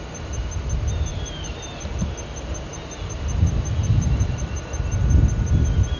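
A high-pitched insect call pulsing steadily about five times a second, with a few short falling bird chirps and a low rumble underneath.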